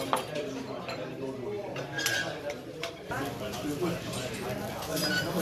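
Knife and fork clinking against a stone carving board as a cooked steak is sliced, with a few sharp clicks, under voices.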